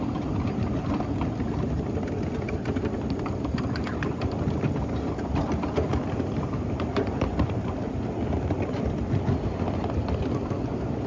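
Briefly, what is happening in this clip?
Riding on a 1/8-scale live steam miniature train: a steady rumble of wheels running on the track, with scattered clicks and clunks.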